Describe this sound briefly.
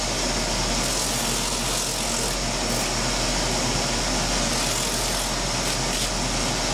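A cobbler's shoe finishing machine running steadily: a constant whirring hiss with a low hum underneath.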